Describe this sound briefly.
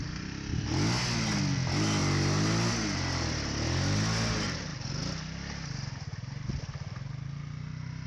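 Bashan 200cc ATV's single-cylinder engine revving up and down again and again as the quad churns through deep mud and shallow water.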